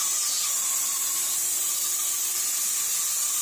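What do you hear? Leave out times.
Automatic CNC contour saw running steadily, its narrow blade cutting curves through a stack of wooden blanks, with a constant high whine and hiss; the whine shifts slightly in pitch a few times as the cut goes on.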